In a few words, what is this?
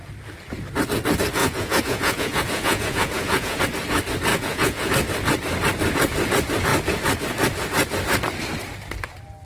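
hand saw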